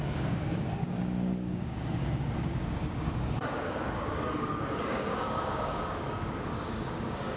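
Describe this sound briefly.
Supercars pulling slowly out of a car meet with people talking around them.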